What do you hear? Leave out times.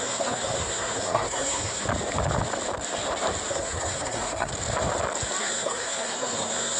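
Storm wind blowing steadily.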